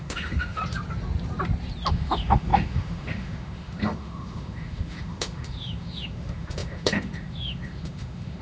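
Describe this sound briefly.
Chickens clucking, with short high peeps that fall in pitch coming in small clusters, over scattered sharp clicks and a steady low hum.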